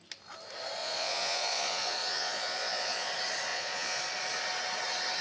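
Flyco hair dryer: a click, then it starts up, building over about a second into a steady blowing whir with a faint steady hum.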